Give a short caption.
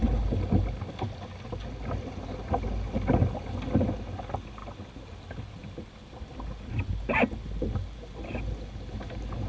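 Shallow river water rushing and splashing over rocks around a canoe being poled upstream, with a steady low rumble.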